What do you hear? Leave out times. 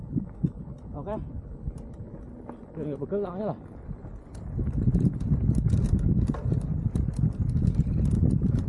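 Mountain bike riding over a rough dirt track: tyres rolling with scattered rattling clicks, under a low rumble of wind on the microphone.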